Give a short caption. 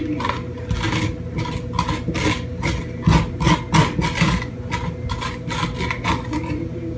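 Metal spoon scraping seeds and stringy pulp out of a halved raw spaghetti squash: a run of short scraping strokes.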